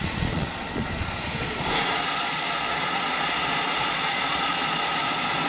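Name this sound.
steam whistle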